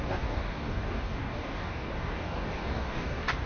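Steady outdoor street background noise with a low rumble, a few faint short high chirps, and a single sharp click about three seconds in.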